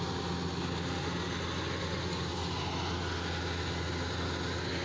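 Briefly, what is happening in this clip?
Rice combine harvester running steadily: a constant low engine hum under the clatter of the machine.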